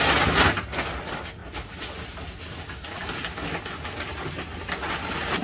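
Cardboard boxes and plastic sheeting rustling and scraping as they are handled and a flat box is pulled out, with a loud rustle near the start.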